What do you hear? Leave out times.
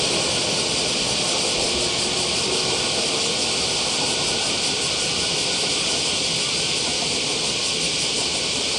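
JR West 225 series electric train pulling away from the platform.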